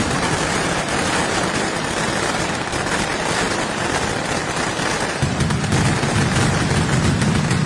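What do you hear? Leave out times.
Mascletà firecrackers (masclets) exploding so thickly that the bangs merge into one loud, continuous rumble, typical of the ground-shaking 'terremoto' finale.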